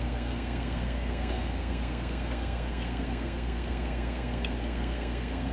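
Steady background hum with an even hiss, like a running machine in a small room, and a few faint, short ticks.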